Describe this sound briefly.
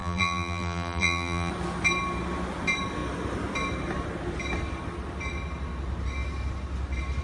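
Amtrak Pacific Surfliner passenger train rolling slowly into the station under a steady low rumble.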